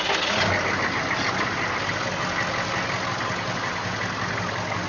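Car engine starting up about half a second in, then idling steadily.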